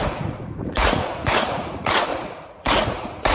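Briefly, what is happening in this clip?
Pistol fired rapidly during a practical shooting stage: about sixteen shots in quick pairs and short strings.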